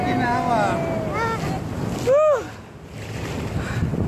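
Wind buffeting the phone's microphone and water rushing past a towed banana boat, with riders' short wordless cries over it; the loudest cry comes about two and a half seconds in.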